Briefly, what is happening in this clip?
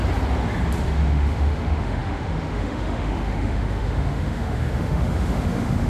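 Steady city road-traffic noise: a bus and cars running at an intersection, a continuous low rumble of engines and tyres.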